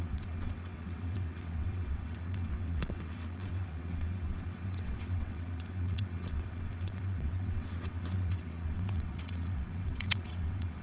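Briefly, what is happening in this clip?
Plastic segments of a snake twist puzzle clicking and ticking at irregular moments as they are rotated.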